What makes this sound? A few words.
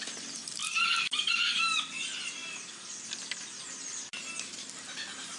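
birds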